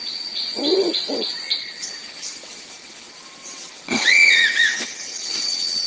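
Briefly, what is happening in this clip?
An eagle circling overhead calling.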